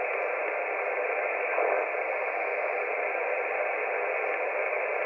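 CB radio receiver on the 11-metre band giving a steady, loud static hiss through its speaker, narrow and telephone-like, on an open channel with no voice.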